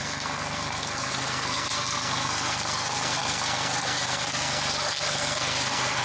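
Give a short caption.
Yamaha 90 hp four-stroke outboard motor idling steadily, run out of the water on the trailer.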